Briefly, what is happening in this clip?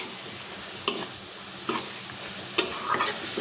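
Meat and spice paste sizzling in a metal pan while being stirred and fried down.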